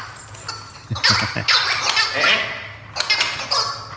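Wobble Wag Giggle dog ball's gravity-operated noisemaker giggling in several short warbling bursts as the ball is jostled.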